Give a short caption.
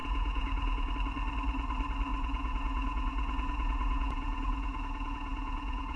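BMW R1200GS boxer-twin engine running steadily while the motorcycle is ridden, with a strong low rumble.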